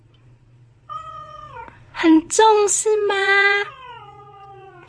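Domestic cat meowing several times. A short falling meow comes about a second in, then a louder run of meows, then a long meow that falls in pitch and fades. The owner takes the meows as complaint at having to wear a costume hat.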